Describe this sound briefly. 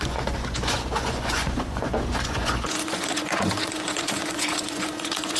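Light rustling and scattered clicks of a wire and plastic interior trim being handled as the wire is pressed under a Jeep's door-sill trim.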